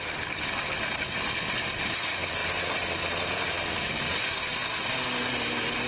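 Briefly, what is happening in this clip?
500cc micro sprint car's engine running hard at racing speed, loud and unbroken, its pitch dipping and climbing again and again around the laps of the oval.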